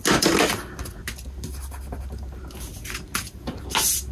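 A hand rubbing and brushing over card stock on a cutting mat: a few quick scraping strokes just after the start, quieter rubbing through the middle, then a sharper brush of paper about four seconds in as a card panel is picked up and moved.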